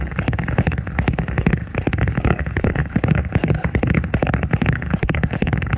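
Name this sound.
treadmill footsteps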